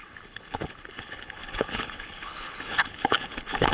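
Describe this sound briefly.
Skis hissing and scraping over packed snow as the skier sets off downhill.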